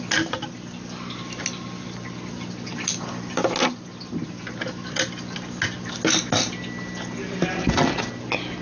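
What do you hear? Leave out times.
Plastic Lego pieces being handled and pulled off the model: a dozen or so sharp clicks and clacks at irregular intervals, over a faint steady hum.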